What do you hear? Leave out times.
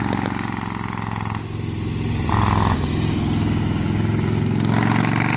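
A group of Harley-Davidson touring motorcycles riding past one after another, their V-twin engines running, the sound swelling and fading as each bike goes by.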